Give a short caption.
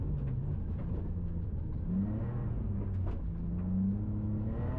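Inside the cabin of a BMW E46 rally car on a gravel stage: the engine revs climb and drop back again and again through gear changes and lifts for corners, over steady tyre and road noise.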